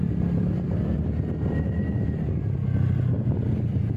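Motorcycle engine running steadily as it is ridden along a road.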